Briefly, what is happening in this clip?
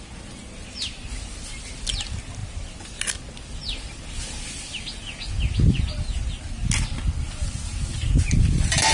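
Eggs being cracked with a knife blade.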